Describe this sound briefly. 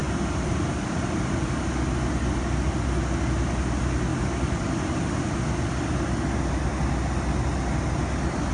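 Steady cabin noise aboard a Boeing 757-200 airliner: an even, rushing drone of engines and airflow, mostly a low rumble, holding constant throughout.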